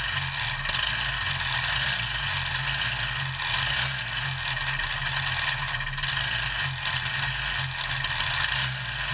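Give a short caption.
Engines of small race cars idling in an indoor hall.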